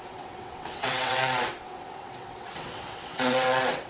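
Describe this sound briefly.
Cordless drill-driver driving the screws that fix an office chair's armrest to its seat.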